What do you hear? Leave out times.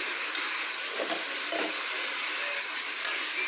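Pitos (green flower buds) sizzling in hot oil with onion and tomato while being stirred in the pan.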